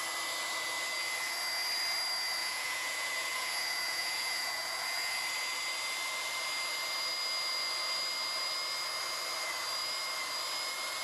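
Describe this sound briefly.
Black+Decker angle grinder running steadily with a buffing pad pressed against an acrylic panel, polishing it.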